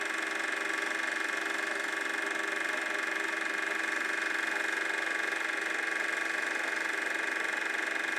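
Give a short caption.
Super 8 film projector running: a steady mechanical whirr and hum of its motor and film transport that does not change.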